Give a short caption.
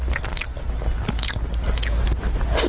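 Close-miked eating of a soft chocolate cream dessert: wet, clicking mouth and chewing sounds, with a metal spoon scraping against the foil-lined cup. A steady low hum lies underneath.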